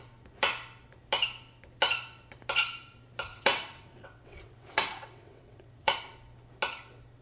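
Chef's knife chopping through brownie pieces and striking a granite countertop, a sharp clack about every three quarters of a second. The blade rings briefly after some strikes.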